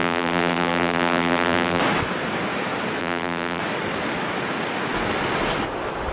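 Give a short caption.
Steady rushing hiss, even from low to high, with no distinct events.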